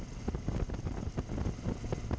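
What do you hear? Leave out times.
Motorcycle engine running steadily at road speed, with wind buffeting the microphone.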